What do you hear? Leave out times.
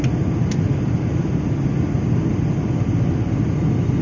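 Jet airliner cabin noise in flight: the steady, low rumble of the engines and airflow heard from inside the passenger cabin.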